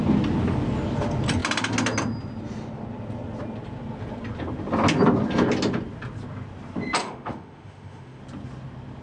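Vintage tram's running rumble dying away about one and a half seconds in as it comes to a stop, followed by a quick rattling clatter, a louder burst of knocks a few seconds later and a single sharp click.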